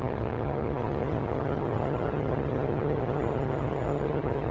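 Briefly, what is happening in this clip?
Snowstorm wind blowing in a loud, steady, low rush.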